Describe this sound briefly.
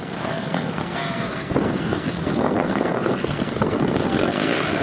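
Bucci F15 motocross bike's engine ridden hard, revving up and backing off again and again, its pitch rising and falling with each throttle change.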